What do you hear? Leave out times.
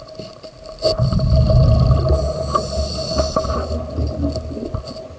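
Scuba regulator breathing underwater.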